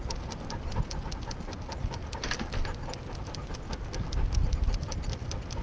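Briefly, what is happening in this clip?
Dog panting as it trots on a leash beside a moving bicycle, over a rapid, steady ticking and a low rumble.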